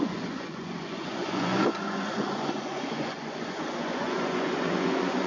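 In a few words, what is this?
vehicle engine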